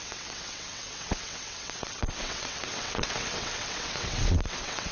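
Steady hiss of an old film soundtrack with no dialogue. Three sharp clicks come about a second apart, and a louder low thump comes a little after four seconds in.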